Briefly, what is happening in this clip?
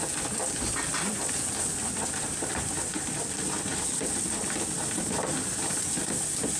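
Liquid nitrogen hissing and boiling off as it is poured from a dewar into a bowl of ice-cream mix, with a ladle stirring and knocking against the bowl in scattered clicks.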